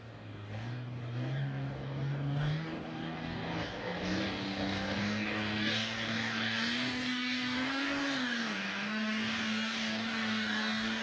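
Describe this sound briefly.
Pro Stock pulling tractor's turbocharged diesel engine under full load on a pull.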